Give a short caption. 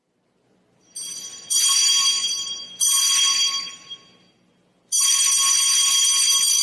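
Small brass handbell rung by hand.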